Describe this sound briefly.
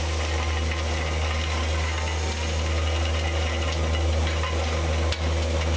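Fatra railway vacuum track-cleaning machine running, its engine and suction making a steady, heavy drone.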